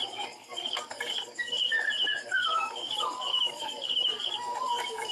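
Birds chirping: a high chirp repeats about twice a second, and a falling run of whistled notes comes about one and a half seconds in. A few light metallic clicks come from parts and pliers being handled.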